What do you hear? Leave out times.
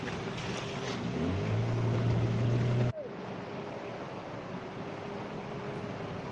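A longboat's outboard motor running through river rapids, over a rush of churning water and wind on the microphone.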